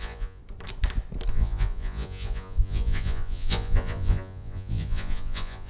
Sound effects > Objects / House appliances
My hand playing with the keys at the door of the house